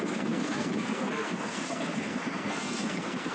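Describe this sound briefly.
Demy-size sheet-fed offset printing press running steadily.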